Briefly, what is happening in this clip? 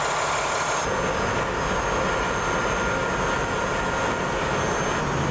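Ship's engine-room diesel machinery running.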